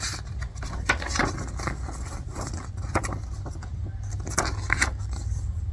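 Glossy paper DVD-case inserts being handled and flipped over, giving irregular rustles and crinkles, over a low steady hum.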